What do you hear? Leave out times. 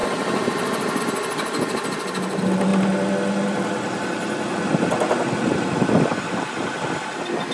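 Metal lathe running and cutting steel, its tool turning down the welded section of a truck axle shaft.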